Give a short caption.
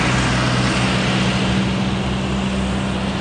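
Jet engines of an Airbus A320-family airliner on its landing roll just after touchdown, heard from beside the runway.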